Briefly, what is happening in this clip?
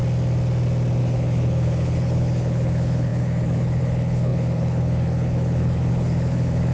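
Beechcraft light aircraft's piston engine and propeller running steadily at an even pitch, heard from inside the cockpit on approach to land.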